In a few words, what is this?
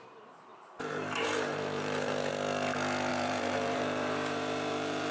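espresso machine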